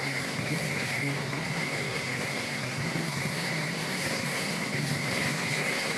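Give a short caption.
Motorised river boat's engine running steadily, with rushing water.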